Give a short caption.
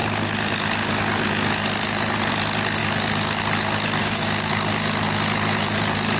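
Packard Merlin V-12 engines of P-51 Mustang fighters idling steadily on the ground, propellers turning.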